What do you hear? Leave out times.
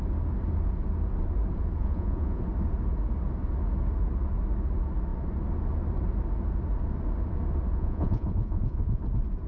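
Steady low rumble of a car driving at road speed, heard from inside the cabin: tyre, road and engine noise.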